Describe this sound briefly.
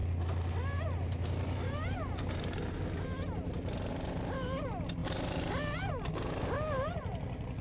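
Off-road race truck's engine running steadily during a pit stop.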